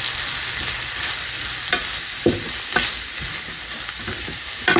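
Onion-tomato masala with freshly added ground spices frying in a metal pan with a steady low sizzle as a metal spoon stirs and scrapes through it. Sharp clinks of the spoon against the pan come a few times, loudest in a quick cluster near the end.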